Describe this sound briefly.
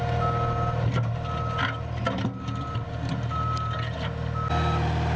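Caterpillar skid steer's diesel engine running steadily under remote control.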